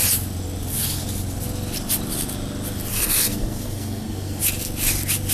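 Fingers rubbing and scraping soil off a freshly dug clip-on earring close to the microphone: a series of short, irregular scratchy rubs, over a low steady hum.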